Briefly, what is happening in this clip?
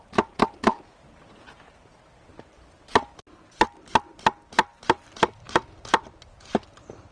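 Cleaver-style knife slicing tomatoes on a wooden cutting board, each cut ending in a sharp knock on the board.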